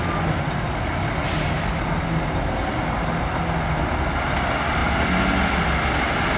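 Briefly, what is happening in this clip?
Heavy diesel earthmoving machinery running, a bulldozer and dump trucks.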